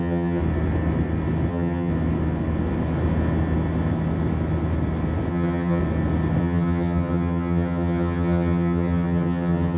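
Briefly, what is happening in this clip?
Airbus A321's jet engines at climb power, heard inside the cabin beside the engine: a steady drone with a deep hum and a few steady tones over rushing air.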